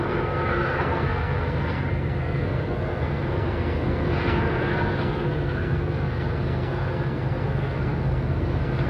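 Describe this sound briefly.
Several Union Pacific diesel locomotives hauling a freight train, their engines running with a steady low drone heard from a distance.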